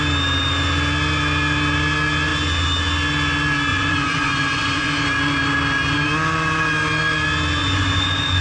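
Quadcopter's electric motors and propellers whining steadily as it hovers, heard from its onboard camera. The pitch drifts a little up and down, rising briefly about six and a half seconds in as the motors adjust to hold position.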